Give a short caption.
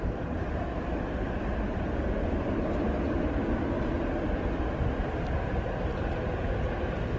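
Jet engines of a Lion Air Boeing 737 running as it rolls along the runway, heard from a distance as a steady rumble.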